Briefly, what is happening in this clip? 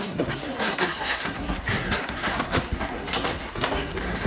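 Shelves, books and ornaments rattling and knocking during strong earthquake shaking, over a low rumble.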